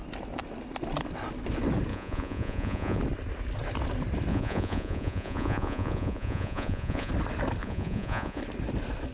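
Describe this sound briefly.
Mountain bike descending a loose, rocky trail: tyres crunching over gravel and stones, with a constant clatter of small knocks and rattles from the bike, and wind buffeting the camera microphone.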